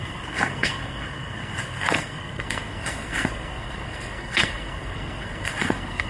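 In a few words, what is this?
footsteps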